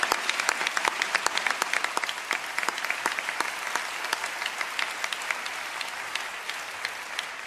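Audience applauding, many hands clapping together, loudest at the start and slowly dying away toward the end.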